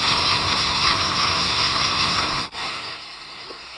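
Cordless drill boring into the wet concrete floor of a culvert pipe: a steady, high whirring hiss that cuts off abruptly after about two and a half seconds, followed by a quieter steady noise.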